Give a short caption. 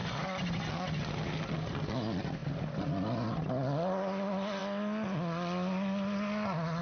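Rally car engine running hard.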